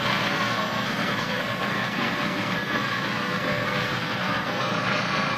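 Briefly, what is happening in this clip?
Steady running noise of armoured tracked vehicles, engines and tracks going at an even level throughout.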